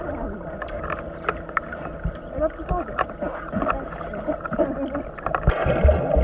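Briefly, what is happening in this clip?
Swimming-pool water heard through a submerged camera: muffled bubbling and gurgling with small knocks.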